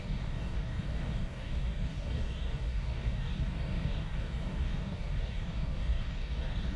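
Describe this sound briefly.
Shay geared steam locomotive SL-31 running slowly as it approaches, a steady low rumble.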